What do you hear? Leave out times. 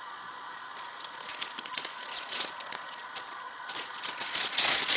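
Thin clear plastic bag crinkling and rustling as it is handled, in scattered small crackles that grow busier.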